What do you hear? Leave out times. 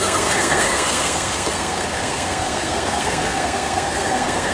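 Radio-controlled rock crawler truck's electric motor and geartrain whining as it crawls up a rocky dirt slope.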